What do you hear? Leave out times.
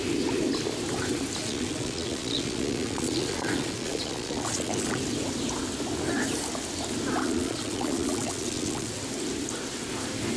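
Frogs croaking in a steady, dense chorus.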